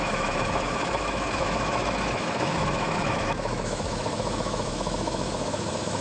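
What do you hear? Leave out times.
Jewellery-workshop machinery running steadily with a dense, even noise.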